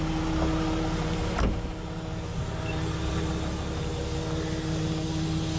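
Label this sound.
tow truck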